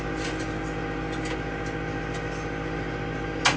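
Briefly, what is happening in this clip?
Countertop air fryer oven running with a steady hum.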